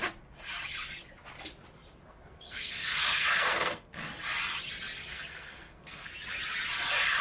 Estonia - Ship scratching against dock
Ship scratching against the pier at Seaplane harbor on a quiet November day.
Tallinn, Estonia, 6 November 2013